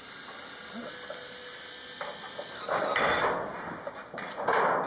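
Corrugated sheet-metal roofing flexing and scraping as the sheet is hauled down, in two loud sudden noisy bursts, about two and a half and four seconds in, over a faint steady hiss.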